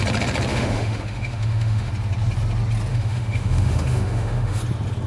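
Lifted pickup truck's engine running steadily at low revs as it crawls over boulders, with a few light clicks about four seconds in.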